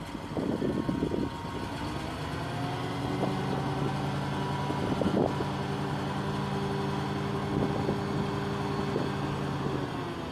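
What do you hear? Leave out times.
Caterpillar T180 forklift engine running.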